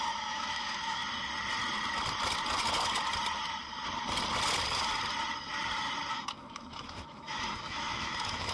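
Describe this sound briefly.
Mountain bike rolling fast down a dirt and gravel trail, heard from a camera mounted on the bike.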